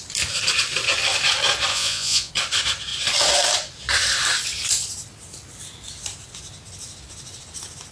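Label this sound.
paper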